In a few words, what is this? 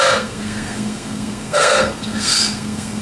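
breathing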